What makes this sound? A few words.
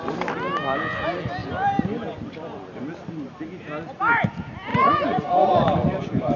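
shouting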